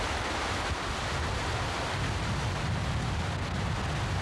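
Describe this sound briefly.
Creek water rushing steadily over a small concrete weir, with wind rumbling on the microphone at times.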